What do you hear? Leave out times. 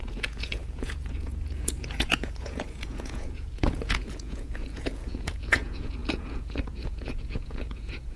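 A person biting and chewing close to the microphone, with many sharp wet clicks and smacks of mouth and food. The food is a soft biscuit, scrambled eggs and a hash brown. A faint steady low hum sits underneath.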